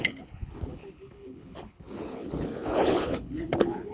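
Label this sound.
cobra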